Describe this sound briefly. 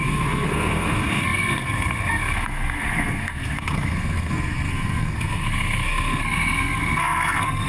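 Several Harley-Davidson V-twin police motorcycles running at low speed close together, heard as a steady low engine rumble from a camera mounted on one of the bikes.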